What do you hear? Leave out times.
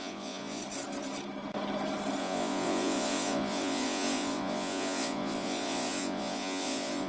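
BURT wood lathe running with a steady motor hum while a hand-held turning chisel cuts the spinning wooden vase blank: a continuous scraping of steel on wood with shavings tearing off.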